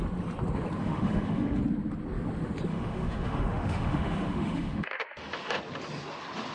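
Heavy wind rumble buffeting the microphone over the sea. About four and a half seconds in it cuts to a quieter wash with a few light knocks and clicks.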